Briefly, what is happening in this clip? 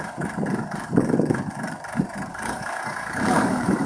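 Swaraj 744 XT tractor's three-cylinder diesel engine running steadily while the hydraulic tipper raises the loaded trolley bed to dump soil.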